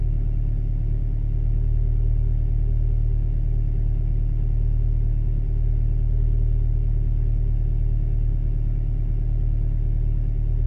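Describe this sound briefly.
Toyota Tarago's four-cylinder petrol engine idling steadily, heard from inside the cabin, at a cold fast idle.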